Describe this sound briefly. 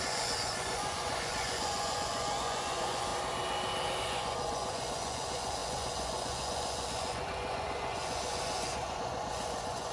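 Electric motors and gear drives of a Huina 580 RC excavator whirring steadily as it works its arm, bucket and swing. The whir shifts in tone a few times as different functions run.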